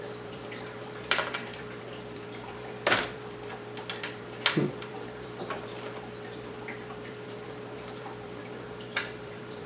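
Small screwdriver and fingers clicking and tapping against the laptop's screen frame as the little screws holding the LCD panel are taken out: a few scattered light clicks over a faint steady hum.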